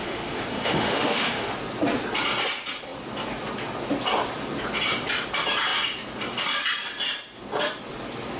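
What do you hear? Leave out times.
Kitchen dishes and metal utensils clattering and clinking in an irregular run of knocks and rattles.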